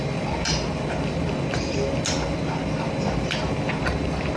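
Close-up eating sounds of someone chewing french fries: about six sharp, irregularly spaced mouth clicks and smacks over a low steady hum.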